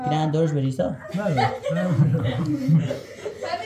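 Men talking with chuckling and short laughs mixed in.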